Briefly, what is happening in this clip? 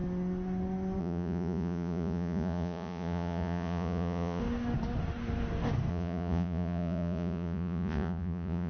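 Car engine accelerating hard through the gears, heard from inside the cabin.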